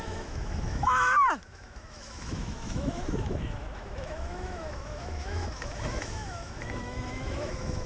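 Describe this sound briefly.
Electric dirt bike being ridden around a pump track: heavy wind rumble on the handlebar camera's microphone, with the motor's faint whine rising and falling as the speed changes.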